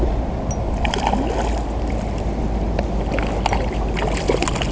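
A spinning rod and reel being handled at the water's edge while a small trout is brought in on the line: scattered small clicks and ticks over a steady low rumble.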